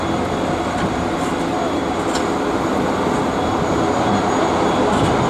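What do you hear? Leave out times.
Singapore Airlines Boeing 787-10 airliner's jet engines running steadily as it rolls along the runway, a continuous rumble and rush of engine noise.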